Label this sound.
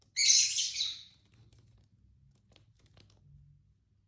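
lovebird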